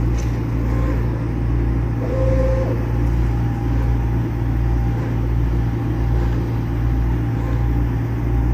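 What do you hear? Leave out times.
CNC machine's stepper motors driving the axes through a G-code dry run with the router spindle off: a steady hum with short whining tones that come and go as each move runs.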